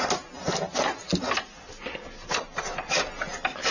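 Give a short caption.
Drain inspection camera's push cable being fed by hand into a blocked sink drain: irregular rubbing, scraping and sharp clicks as the cable slides along.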